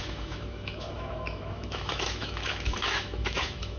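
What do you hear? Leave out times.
Aluminium foil burger wrapper crinkling in several short bursts as the burger is handled.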